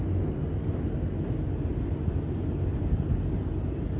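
Steady low wind rumble on the microphone, with no distinct events standing out.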